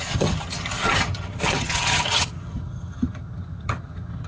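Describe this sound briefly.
Unboxing handling noise: a cardboard box and its packaging being opened and pulled apart, with rustling, crinkling and tearing sounds and sharp clicks and knocks.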